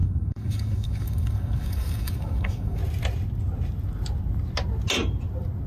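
Ratchet with a 13 mm socket clicking in scattered small ticks as it cracks loose the engine oil drain plug on a Duramax diesel's oil pan, with one sharper metallic click about five seconds in, over a faint low hum.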